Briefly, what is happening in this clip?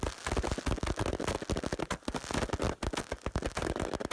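Twenty-four 200-gram consumer firework cakes firing at once.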